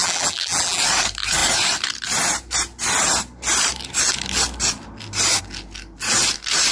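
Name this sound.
spray paint can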